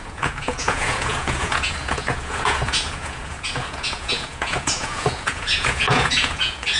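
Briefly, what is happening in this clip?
Handling noise as a cloth filter bag and plastic motor head are fitted into a stainless steel vacuum tank: scattered small clicks, rustles and squeaks.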